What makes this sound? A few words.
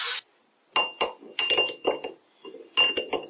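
grinder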